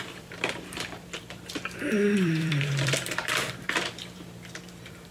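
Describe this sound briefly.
Eating sounds of a shellfish meal: scattered clicks and crackles of boiled shrimp and crab shells being peeled and handled.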